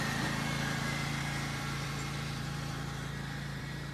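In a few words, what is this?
lawn tractor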